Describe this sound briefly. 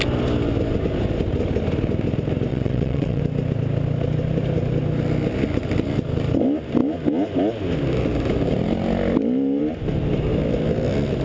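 Enduro dirt bike engine running under load, its pitch rising and falling again and again with the throttle over a steady rumble.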